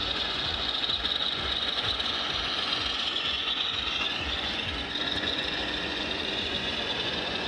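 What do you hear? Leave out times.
Electric drive of radio-controlled model trucks running: a high motor-and-gear whine that rises and falls with speed, over a steady mechanical hum.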